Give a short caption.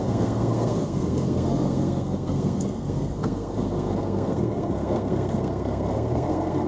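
Bus engine running steadily as the double-decker drives along, heard from inside the bus.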